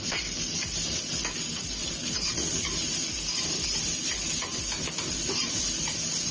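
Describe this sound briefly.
Rice, shrimp and diced vegetables sizzling in a hot wok as a metal spatula stirs and breaks up the just-added rice. The spatula scrapes and clicks against the pan now and then over a steady frying hiss.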